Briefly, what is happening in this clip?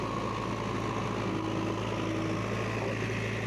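JCB 3DX backhoe loader's diesel engine running steadily as the machine drives with its front bucket lowered, scraping dry soil.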